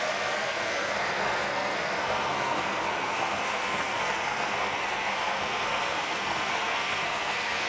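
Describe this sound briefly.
Steady driving noise inside a Ford Fiesta's cabin at motorway speed: engine, tyre and wind noise together, loud and unchanging.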